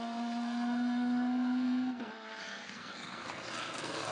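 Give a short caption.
Rally car engines at full throttle on a stage, revs climbing and dropping sharply with quick gear changes. A Peugeot 306 rally car approaches hard.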